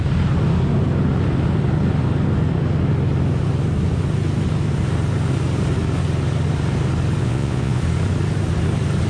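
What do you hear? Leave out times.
Two-stroke stand-up jet ski running hard, a steady engine drone whose revs rise and fall a few times, over the rush of spray and wind.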